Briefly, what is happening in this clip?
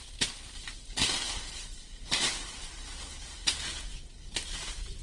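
Dry maize stalks and leaves crackling and rustling as they are pulled up and gathered by hand, with a few sharp cracks of stalks snapping.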